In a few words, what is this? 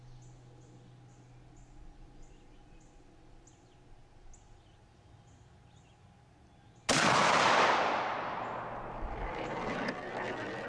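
shotgun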